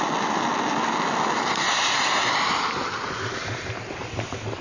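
Steady hiss of a butane jet-torch lighter's flame held to a firecracker fuse. The hiss swells with a click about two seconds in, then fades, followed by regular footsteps on sand.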